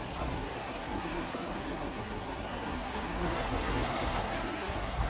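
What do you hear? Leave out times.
Small waves washing over a rocky shoreline, with wind rumbling on the microphone.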